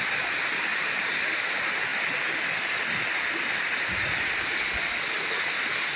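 Steady rush of running water, with a few faint low bumps in the second half.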